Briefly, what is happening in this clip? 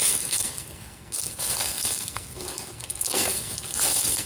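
Dry leaves and sandy ground rustling and scratching in several short bursts as a baby monkey squirms about on its back.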